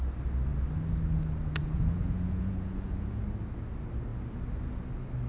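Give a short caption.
Steady low rumble of distant motor traffic.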